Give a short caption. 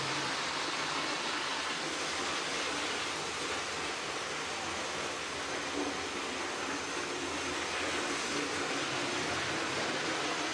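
A loud, steady rushing noise with a faint low hum underneath, even throughout with no rhythm or change.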